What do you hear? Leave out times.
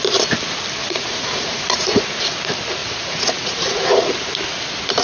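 Batter fritters deep-frying in a wok of hot oil: a steady sizzle, with scattered sharp clicks and scrapes as a metal slotted spoon stirs and turns them against the pan.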